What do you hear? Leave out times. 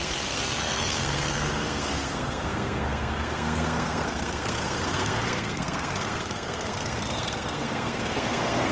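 A few faint clicks over quiet street ambience.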